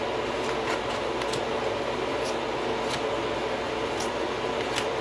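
Topps baseball trading cards being slid one at a time off a stack in the hands, a faint papery flick about once a second over a low steady room hum.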